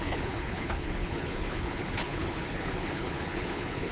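Steady cabin noise inside a Boeing 787-8 taxiing after landing: an even rumble and air hiss, with two faint clicks about one and two seconds in.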